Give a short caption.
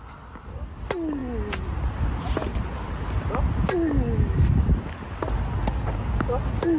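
Tennis racket strings striking the ball in a cross-court forehand rally.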